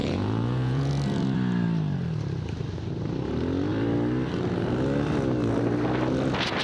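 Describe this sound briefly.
Several pit bike engines racing, revving up and down and overlapping as the bikes ride the course. A steady low drone runs underneath.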